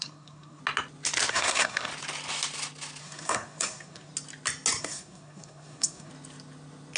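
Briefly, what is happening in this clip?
A metal spoon clinking and scraping against a stainless steel bowl and a glass dish while dog food is mixed. The clicks are scattered.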